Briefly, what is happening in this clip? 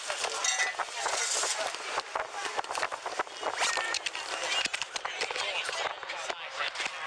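Body-worn camera rubbing and knocking as the wearer moves quickly on foot: a dense run of footsteps, gear rattle and clothing brushing the microphone, with indistinct voices of people around.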